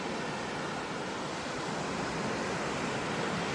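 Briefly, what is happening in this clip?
Sea surf washing onto a beach.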